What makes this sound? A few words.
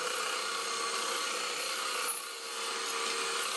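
bandsaw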